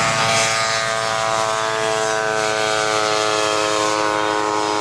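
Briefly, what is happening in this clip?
Ultralight aircraft's small engine and propeller running at high power as it takes off and flies past.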